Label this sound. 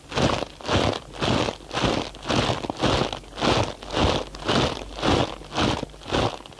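footsteps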